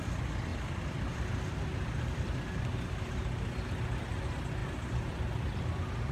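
Steady low outdoor rumble with no distinct events, and a faint steady hum through most of it.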